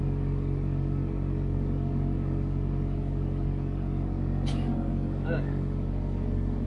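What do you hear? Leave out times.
Side-by-side UTV engine and drivetrain running steadily at cruising speed on pavement, a steady drone of several low tones heard from inside the cab.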